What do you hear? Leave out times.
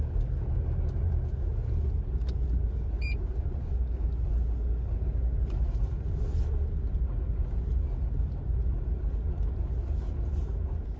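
Car driving, heard from inside the cabin.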